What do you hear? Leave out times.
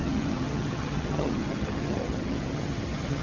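Komatsu long-arm excavator's diesel engine running under working load, its pitch shifting as it digs, under a steady rushing noise.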